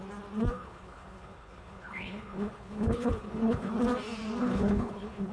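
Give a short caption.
Bees buzzing as they fly in and out of a wooden hive entrance. The hum swells and fades as single bees pass close, with occasional sharp ticks.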